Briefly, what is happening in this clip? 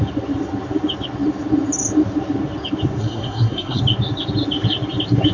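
Small birds chirping: many short, high calls in quick succession over a low steady hum.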